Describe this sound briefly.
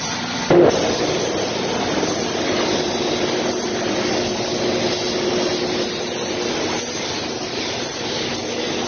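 Air-powered gravity-feed paint spray gun hissing as it sprays.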